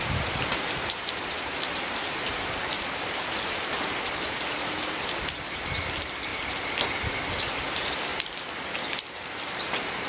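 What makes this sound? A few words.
rain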